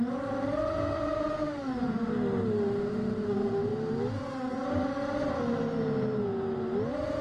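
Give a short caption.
Four T-Motor 1806 2300 kV brushless motors spinning 5-inch props on a 250-size FPV racing quadcopter, whining continuously with the pitch rising and falling as the throttle changes through turns.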